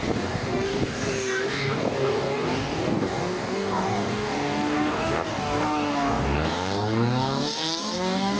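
An autocross car's engine revving hard on the course, its pitch rising and falling as the driver accelerates and lifts, climbing strongly in the second half. Brief tyre squeal is heard as it corners.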